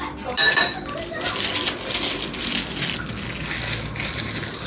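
Two sharp clinks in quick succession just after the start, then low background noise with a lighter click near the end.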